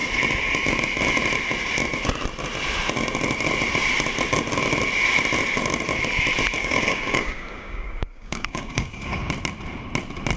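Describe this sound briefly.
Daytime aerial firecrackers of a Fallas mascletà-style display banging and crackling overhead in quick, irregular strings, with crowd voices underneath.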